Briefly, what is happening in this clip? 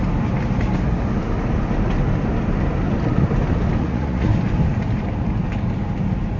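Road and engine noise inside a moving Chevrolet pickup's cab: a steady low rumble.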